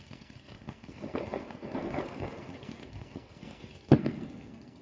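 A firework going off with one sharp bang about four seconds in, after softer noise.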